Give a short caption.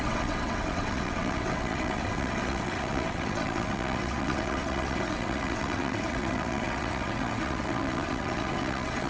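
Heavy diesel engine of a pile-driving crane rig idling steadily: a constant low drone with several steady higher-pitched tones.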